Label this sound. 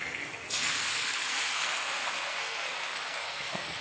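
frying oil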